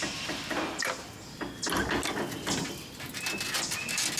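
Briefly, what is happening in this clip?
Wooden rabbit hutch being opened and handled.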